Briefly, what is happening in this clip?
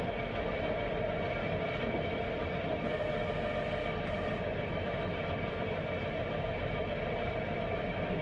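Interior of a Manx Electric Railway electric tramcar, Vestibuled Saloon No. 6, running along the line: a steady whine from the traction motors and gearing over a continuous wheel-on-rail rumble.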